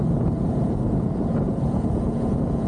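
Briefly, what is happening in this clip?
Benelli 502C motorcycle's parallel-twin engine running at a steady road speed under wind rush on the microphone.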